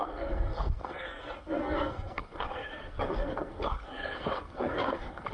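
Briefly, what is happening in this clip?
Footsteps on a dirt hiking trail with brush rustling, a quick uneven series of steps.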